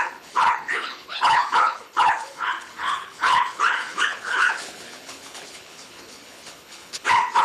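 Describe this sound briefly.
Caged shelter dogs barking in rapid, overlapping volleys, with two short lulls between the bursts.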